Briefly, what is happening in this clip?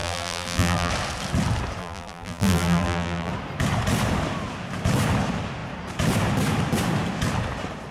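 Aerial firework shells bursting in quick succession at a display: about a dozen sharp bangs, each dying away in a long rolling rumble.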